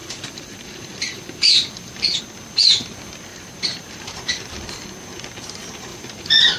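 Model railway coaches rolling round a curve of track: a low steady rumble with irregular sharp clicks, the loudest about one and a half and two and a half seconds in, and a short squeak near the end.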